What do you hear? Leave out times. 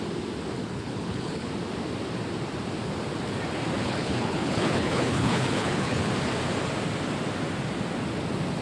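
Ocean surf breaking and washing up on a beach, a steady rush that swells and fades as the waves come in, with some wind on the microphone.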